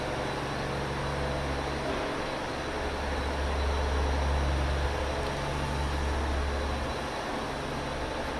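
Railway station platform ambience: a steady low mechanical hum and rumble, swelling slightly midway.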